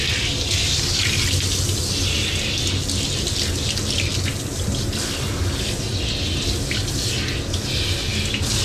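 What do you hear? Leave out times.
Handheld shower head running, its spray hissing steadily onto a wet dog's coat and the bathtub floor.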